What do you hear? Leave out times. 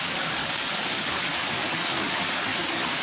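Heavy hail and rain pelting down in a violent storm, a dense, steady rushing hiss.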